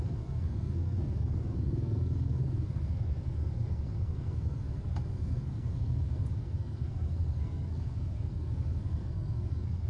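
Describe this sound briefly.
Steady low rumble of dense motorbike traffic, many small engines idling and running close by.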